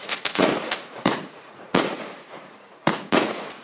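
Fireworks bursting in the air: a run of sharp bangs, about five loud ones in four seconds at uneven spacing, each fading away, with fainter pops in between.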